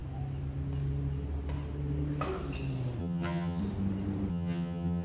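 Badminton rally: four sharp racket hits on the shuttlecock about a second apart, over a steady low hum.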